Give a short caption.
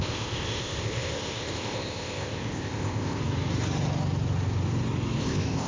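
Street traffic: motorbike and truck engines running nearby, giving a steady low engine hum with road rumble.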